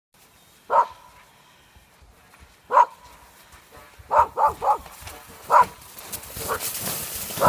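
Dog barking in short single barks, about nine in all, with a quick run of three about halfway through. A rustling hiss grows over the last few seconds.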